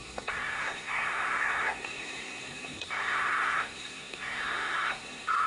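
APRS data packets heard over the ICOM ID-880H radio's speaker: four short warbling bursts of 1200-baud two-tone modem signal, each a second or less and starting with a brief steady tone, the last still going at the end. A single click about three seconds in.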